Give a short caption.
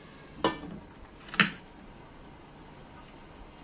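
Diced chicken frying in oil in a nonstick pan.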